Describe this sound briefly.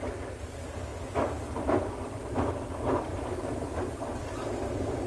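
Vintage electric tram approaching slowly, its wheels knocking irregularly over rail joints and points above a low rumble.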